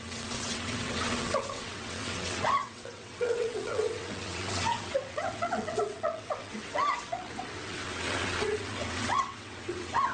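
Whirlpool jet bath running: the pump hums steadily while the jets churn and splash the bathwater, which is still shallow in the tub.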